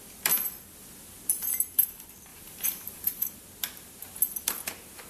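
Weider WL-9200T-HK mortise hook lock operated by hand and key: one sharp metallic click about half a second in, then a quick run of clicks and clacks as the latches are pressed and the hook bolt is thrown and withdrawn.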